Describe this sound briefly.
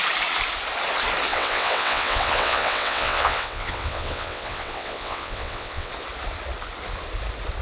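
Shallow wadi stream of rainwater rushing and splashing over rock slabs and small cascades.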